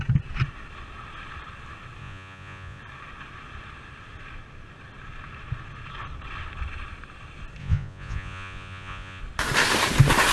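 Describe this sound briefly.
Skis sliding and scraping down steep snow, with a steady hiss and several dull thumps as the skis land turns.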